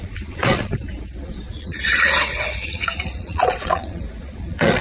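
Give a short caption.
Glass jars of murky liquid handled on a tabletop.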